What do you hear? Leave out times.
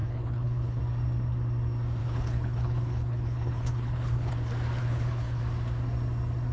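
Steady low drone of a running motor, with a few faint ticks and a light wash of water noise.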